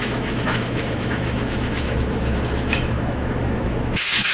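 Toothbrush bristles scrubbing an AR-15 bolt in quick, light, scratchy strokes, followed near the end by a much louder rushing, rasping noise.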